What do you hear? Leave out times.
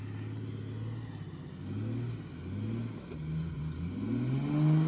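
Off-road Jeep engine revving up and down again and again, its pitch rising and falling in repeated surges.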